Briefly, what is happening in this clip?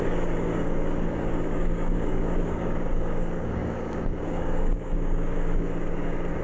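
A 1946 North American Navion's piston engine and propeller running steadily, heard inside the cabin, throttled back to about 2300 RPM for the climb after takeoff.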